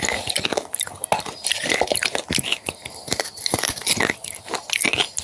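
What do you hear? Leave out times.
Close-miked biting and chewing of soaked clay: many sharp crunches and crackles, one after another, with wet mouth sounds.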